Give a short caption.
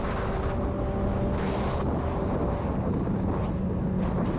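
A motorcycle engine running at cruising speed. Its note drifts up and down as the speed changes, under steady wind rush on the camera microphone.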